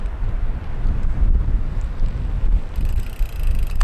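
Wind buffeting the microphone: a loud, uneven low rumble, with a faint higher hiss joining about three seconds in.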